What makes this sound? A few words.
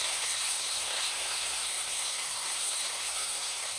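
frying food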